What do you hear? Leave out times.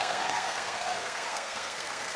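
A large indoor audience applauding.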